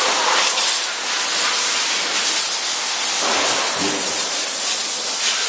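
Steady hiss of running industrial machinery, with some low knocking a little under three and a half seconds in.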